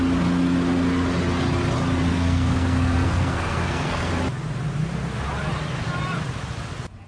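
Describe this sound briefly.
Fast water rushing through a canal sluice gate, loud and churning, with a boat engine's steady hum running under it for most of the time.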